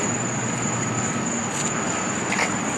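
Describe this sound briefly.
Crickets trilling steadily in a high, continuous tone outdoors at night.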